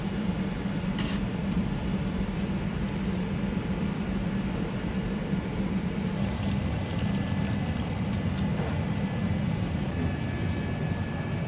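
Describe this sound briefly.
Cut long beans being stir-fried in a wok: sauce is poured in from a ladle and the beans are stirred through it over a steady low hum from the stove.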